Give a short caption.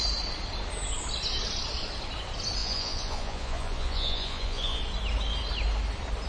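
Outdoor ambience: many short bird chirps over a steady background hiss.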